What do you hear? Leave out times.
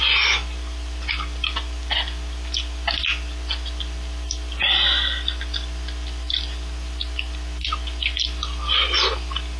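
Metal spoon clicking and scraping against a cup-ramen bowl and its lid, with soft chewing.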